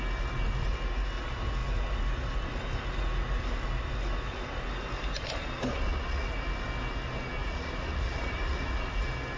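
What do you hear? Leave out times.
Steady road and wind noise while moving along a road, with a few faint clicks.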